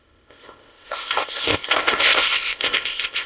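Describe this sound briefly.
A sheet of origami paper rustling and crinkling as it is folded and creased by hand. It comes in three spells, with sharp crackles where the folds are pressed flat.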